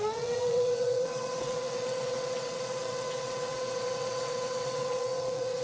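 Shop vac switched on: its motor spins up with a rising whine that levels off within about a second, then runs with a steady high-pitched whine as it sucks up sawdust.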